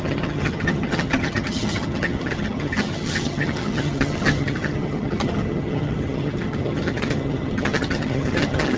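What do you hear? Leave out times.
Steady tyre and road noise inside the cabin of a Tesla Model Y electric car on the move, with no engine sound, and scattered faint clicks and ticks over it.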